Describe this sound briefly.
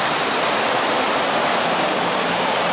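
Road trains passing on a wet highway.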